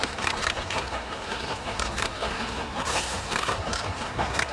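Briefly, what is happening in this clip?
Distant metre-gauge steam locomotive working hard toward the listener: a run of exhaust beats with bursts of steam hiss.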